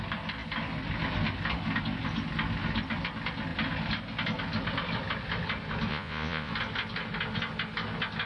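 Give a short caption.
Compact tractor engine running steadily as it pulls an empty tipping trailer over grass, with a dense rapid clatter over the engine hum.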